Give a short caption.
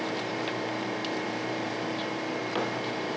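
Steady mechanical hum with a handful of sharp knocks spread through it.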